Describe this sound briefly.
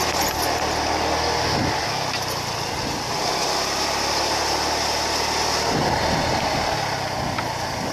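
Motorbike engine running as the bike rides along, with wind and road noise on the microphone.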